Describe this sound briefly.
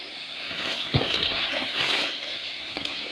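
Climbing noise as a person hauls himself up a tree trunk by its lianas: scraping and rustling of bark, vines and leaves, with irregular crackles and knocks.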